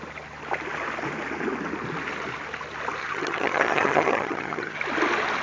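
Small sea waves lapping and sloshing against shoreline rocks, swelling and ebbing in surges a second or two apart.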